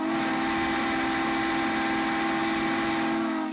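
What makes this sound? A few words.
steam whistle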